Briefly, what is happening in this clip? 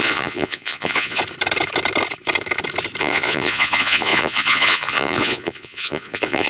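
A knife sawing and cutting through a pumpkin's rind and flesh close to the microphone: many short scraping strokes in quick runs, with brief pauses between.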